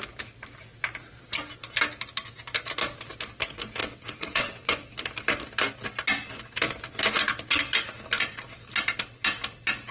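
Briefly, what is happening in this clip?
Metal hand tools clicking and ticking in quick, irregular clusters as bolts are tightened with a hex key through an aluminium plate.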